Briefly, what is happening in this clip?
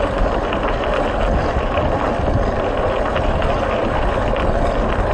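Tyres rolling steadily over a loose gravel track, with wind rushing over the camera microphone.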